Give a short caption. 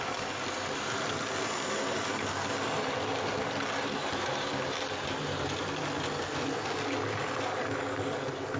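Märklin H0 E41 model electric locomotive with passenger coaches running on Märklin K-Track laid on 3 mm cork underlay: a steady motor hum and wheel rumble with many light clicks from the wheels on the rails.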